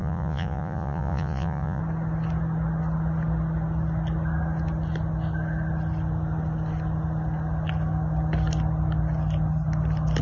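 A steady low hum that holds one pitch throughout, over a soft background hiss, with a few faint clicks and rustles.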